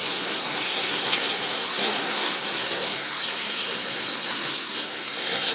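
Steady rain falling, a dense patter of small drops.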